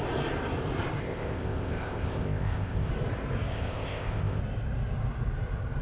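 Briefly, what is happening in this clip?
Jet airliner passing: a high engine whine climbs and holds.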